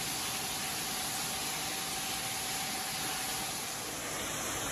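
Steady, even hiss of indoor room ambience. A faint steady tone fades out about three seconds in.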